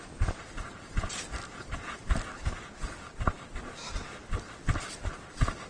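A runner's footsteps on grass and soft forest ground, a steady thud nearly three times a second at running pace.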